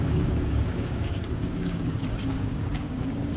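Four-wheel-drive SUV engine running at low crawling speed, with its tyres crunching and splashing over wet gravel and mud; a few small stone clicks.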